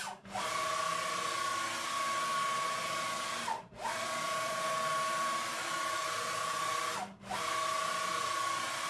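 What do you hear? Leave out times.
CNC router's JMC servo motors driving the axes through rapid moves: a steady machine whine at two fixed pitches over a hiss.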